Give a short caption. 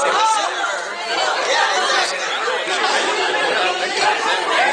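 Many people talking at once: overlapping chatter of a crowd of voices.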